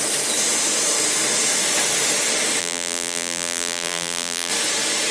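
DoAll G10 8×24 surface grinder running, giving a steady, even rushing noise with a faint hum.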